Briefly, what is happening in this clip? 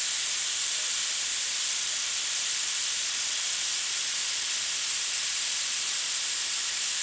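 CNC profile grinder grinding a grooved rubber roller: a steady, even hiss with a few faint high steady tones.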